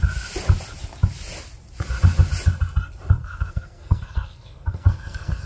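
Rustling and irregular low thumps in straw bedding as a newborn foal moves its legs.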